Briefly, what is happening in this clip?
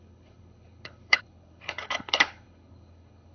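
Small steel and brass hand plane parts being set and dropped one after another into a clear plastic tub.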